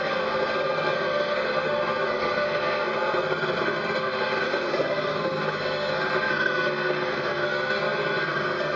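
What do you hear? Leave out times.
Kubota BX compact tractor's three-cylinder diesel engine running steadily at a constant speed, heard from the operator's seat.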